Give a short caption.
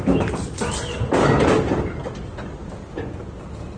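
Indistinct voices talking among workers, with scattered knocks and clunks of wooden furniture being carried and set down on the lawn.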